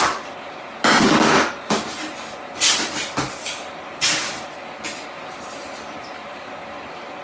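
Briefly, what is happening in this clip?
Rummaging by hand through craft supplies.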